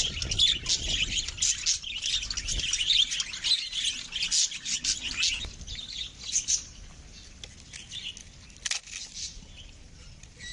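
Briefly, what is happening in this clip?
A flock of budgerigars chattering in an aviary.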